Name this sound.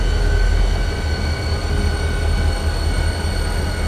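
train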